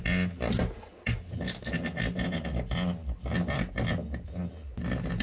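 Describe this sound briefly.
PMD Clean facial cleansing device running, its vibrating head giving a steady hum, with scraping and rubbing as it is handled.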